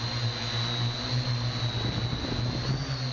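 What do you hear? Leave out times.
Parrot AR.Drone quadcopter's electric motors and propellers, heard from a camera mounted on the drone itself.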